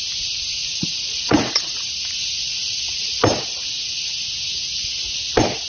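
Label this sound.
hammer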